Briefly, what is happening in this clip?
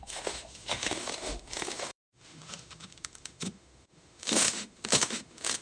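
Hands poking and pressing slime, giving a run of sharp, sticky clicks and pops.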